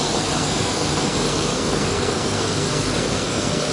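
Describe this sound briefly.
Motherboard crushing and sorting line running: a steady machine noise of electric motors and blower fans with several steady hums.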